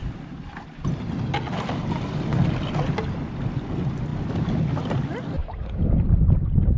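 Royalex canoe hull pushing through slush and broken lake ice: ice crunching and scraping along the hull with many small scattered clicks, over wind buffeting the microphone.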